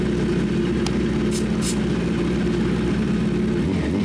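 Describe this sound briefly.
Two drag-racing motorcycles, one a Suzuki Hayabusa, idling on the starting line.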